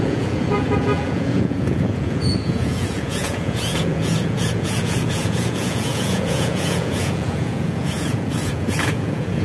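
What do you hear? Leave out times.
Cordless drill driving screws into an aluminium door-frame jamb over steady street traffic.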